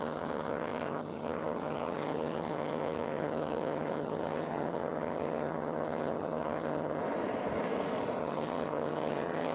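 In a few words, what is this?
blowtorch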